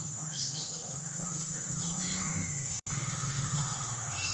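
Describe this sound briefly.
Outdoor garden ambience: birds chirping in short scattered calls over a steady high insect drone, with a low steady hum underneath.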